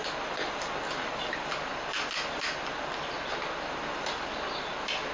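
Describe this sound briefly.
Irregular small clicks and taps of fingers handling the opened plastic housing, wiring and circuit board of a Nikon SB900 flash.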